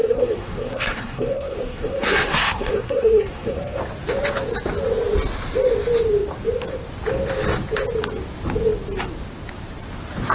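A pigeon cooing faintly, a long, even run of repeated low coos that stops about eight and a half seconds in. A few light clicks and a brief rustle come in among the coos.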